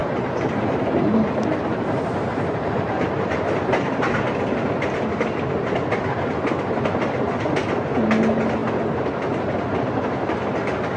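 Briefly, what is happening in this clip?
A vehicle's steady running rumble, with faint scattered clicks and a few short low tones.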